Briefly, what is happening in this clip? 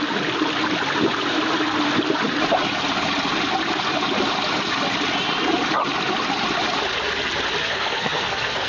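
Water running steadily from a pipe and splashing into a plastic basin while pig intestines are rinsed and sloshed by hand.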